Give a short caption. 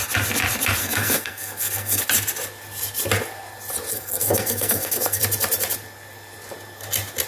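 Rapid scraping strokes in short runs, by hand, against the corroded battery contacts of a wireless microphone as they are cleaned.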